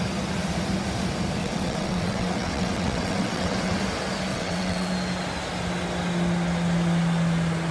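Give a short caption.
Boeing 737-800 jet engines running as the Ryanair airliner taxis, a steady whine over a rushing hiss.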